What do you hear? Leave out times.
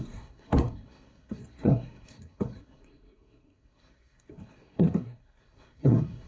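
Footsteps thudding on bare wooden floorboards.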